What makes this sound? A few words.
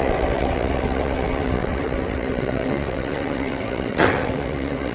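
coal train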